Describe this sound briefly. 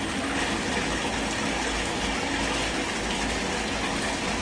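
Steady rush of a tap running into a bathtub.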